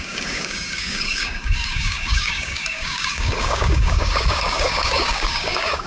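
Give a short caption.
Spinning reel being cranked as a hooked walleye is brought in to the bank.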